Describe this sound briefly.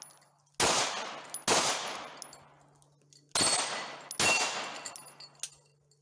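Rapid strings of 9mm pistol shots from a Glock fed by a 50-round drum magazine, with a steel target plate ringing on some hits.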